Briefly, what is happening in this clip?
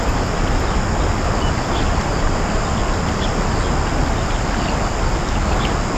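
Steady rushing noise of a small river's flowing water.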